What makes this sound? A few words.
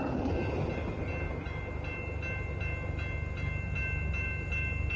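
crossing bell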